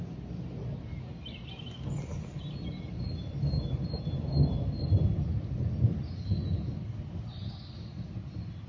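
Thunder rolling, a low rumble that swells about halfway through and then fades. Faint high chirps and a regular ticking a couple of times a second sound above it.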